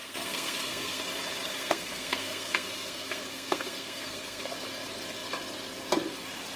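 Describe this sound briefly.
Marinated mutton sizzling and frying in hot oil in an aluminium pressure cooker as it is scraped in and stirred.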